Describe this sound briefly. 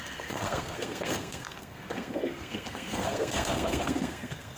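Domestic pigeons cooing, many low warbling coos overlapping one after another.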